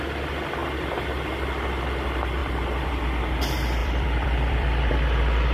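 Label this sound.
diesel engine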